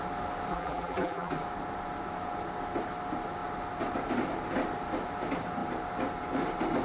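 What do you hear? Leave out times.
Passenger coach of a Mugunghwa-ho train running along the track, heard from inside the car: a steady hum with two held tones, broken by irregular clacks and knocks of the wheels over rail joints and points.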